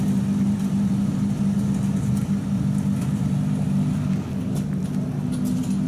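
Aston Martin One-77's 7.3-litre V12 idling steadily while the car creeps slowly down a transporter ramp.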